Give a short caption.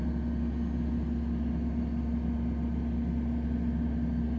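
CAT 308D mini excavator's diesel engine running steadily with a constant hum.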